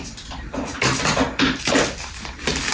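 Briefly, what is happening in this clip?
A Eurasian jay's claws and beak tapping and clicking on a laminate tabletop as it hops about and pecks, in short irregular taps.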